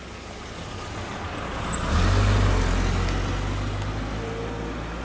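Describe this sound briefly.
Road traffic: motor vehicles passing on a street.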